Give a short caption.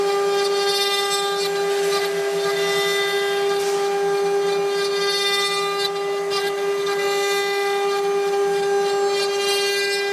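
The water-cooled 1.5 kW spindles of a six-head wood CNC router run with a steady, high-pitched whine while their bits carve relief into wooden boards.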